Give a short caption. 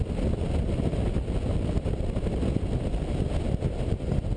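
Touring motorcycle riding at road speed, heard from the rider's seat: a steady engine drone under heavy wind rush on the microphone.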